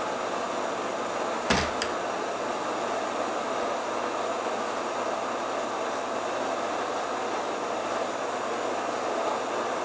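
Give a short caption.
Ankarsrum stand mixer running steadily, its dough hook kneading bread dough in the turning steel bowl.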